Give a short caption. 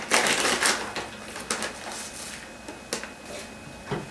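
A plastic bag of shredded coconut crinkling and rustling as it is handled and scooped from with a plastic measuring cup.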